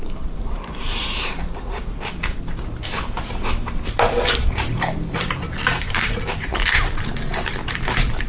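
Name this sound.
chewing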